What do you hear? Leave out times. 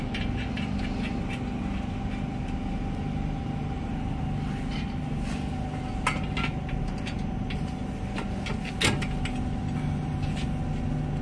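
A steady machine hum with a constant whine, and now and then a sharp metal click or clink as bolts and parts are fitted to a steel stand frame.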